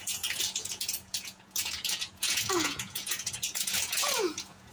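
Thin plastic packet crinkling and rustling in the hands as slime is squeezed out of it, with two short squeaks that fall in pitch, one about two and a half seconds in and one about four seconds in.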